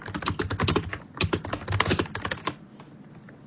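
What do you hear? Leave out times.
Rapid typing on a computer keyboard in two runs.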